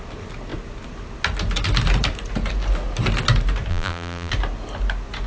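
Typing on a computer keyboard: a run of quick, irregular keystrokes that starts about one and a half seconds in.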